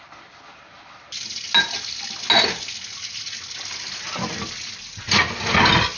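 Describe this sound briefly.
Dishes being washed by hand at a kitchen sink: the tap runs into the sink while glasses and ceramic bowls clink and clatter against each other.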